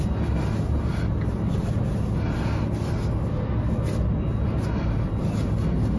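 Hands kneading and pressing a ball of rice-flour dough on a flour-dusted stone countertop: soft, irregular rubbing and squeezing sounds over a low steady hum.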